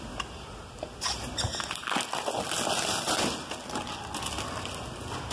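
A hardcover book being handled: rustling and crinkling with a few sharp clicks, the loudest about two seconds in and again a second later.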